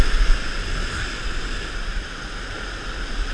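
Ocean surf washing and surging over rocks, with wind buffeting the microphone in low thumps, loudest about half a second and about half a second in.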